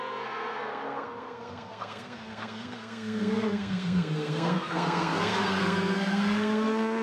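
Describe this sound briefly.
Opel rally car engines driven hard on a stage, several cars one after another. The engine note climbs sharply, drops at each gear change or lift and climbs again.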